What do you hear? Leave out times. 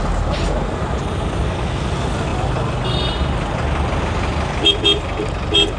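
Busy street traffic with engines running steadily.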